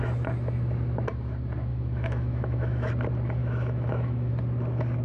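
Small clicks and scrapes from a plastic seal-installation tool being worked around a greased lip seal inside the steel clutch drum of a 4L80E transmission, over a steady low hum.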